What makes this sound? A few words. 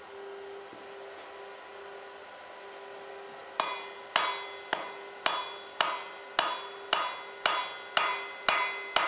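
hammer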